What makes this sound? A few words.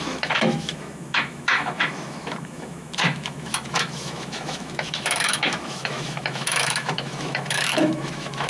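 cordless ratchet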